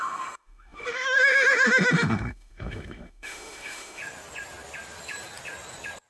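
A horse whinnies once, a loud wavering call that falls in pitch, followed by a short low sound. Around it runs a quieter background of regular high chirps, about three a second.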